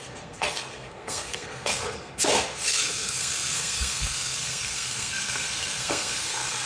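A few light knocks and a louder clunk about two seconds in, then a faint steady sizzling hiss of food frying in a pan.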